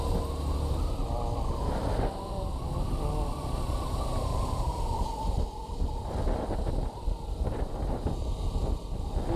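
Riding noise from a Yamaha FZS V3 motorcycle on the road: wind rushing and buffeting over the action camera's microphone, with the bike's 149 cc single-cylinder engine running underneath. The rush is steady and loud, dipping briefly twice near the middle.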